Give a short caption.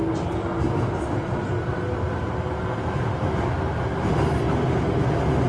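Osaka Metro 66 series train running, with the whine of its Toshiba IGBT traction inverter and motors, several steady tones that glide slowly, over the rumble of wheels on rail.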